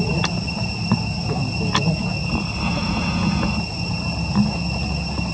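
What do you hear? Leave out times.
Steady high-pitched insect drone holding several pitches at once, over a low rumble, with a few sharp clicks scattered through.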